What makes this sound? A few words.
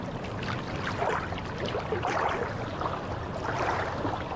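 waves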